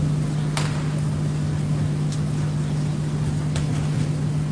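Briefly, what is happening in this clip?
Table tennis ball clicking off bat and table: a few single strikes.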